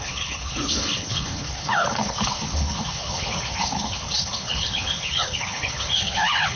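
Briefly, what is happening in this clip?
Birds chirping on and off in short rising and falling calls.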